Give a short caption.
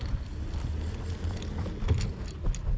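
A vehicle engine idles with a steady low rumble.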